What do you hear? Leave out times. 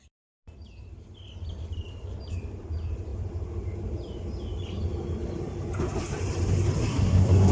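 Diesel locomotive hauling a passenger train into the station along the platform.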